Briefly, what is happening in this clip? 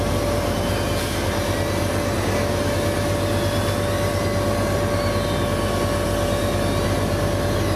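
Tracked asphalt paver running steadily: a constant engine drone with a few held whining tones over it.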